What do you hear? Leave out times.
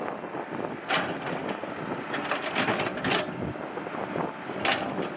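Caterpillar crawler excavator's diesel engine and hydraulics running steadily as the bucket digs and scrapes dry sandy soil.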